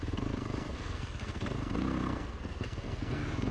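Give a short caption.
Dirt bike engine revving up and down as it is ridden along a rough woodland single-track trail.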